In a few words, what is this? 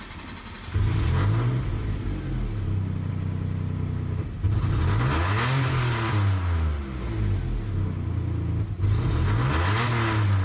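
car engine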